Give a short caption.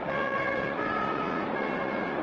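Steady city traffic noise.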